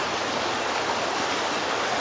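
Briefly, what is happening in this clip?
Steady outdoor ambience: an even rushing noise with no distinct events.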